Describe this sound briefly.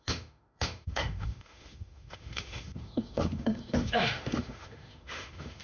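A long steel bar driven down into concrete and stones under a paving slab.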